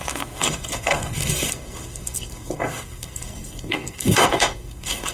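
Cord and beads being strung through slits in a corrugated cardboard abacus frame: beads clicking, cord rasping through the cardboard, and cardboard rustling, with the loudest scrape and clicks about four seconds in.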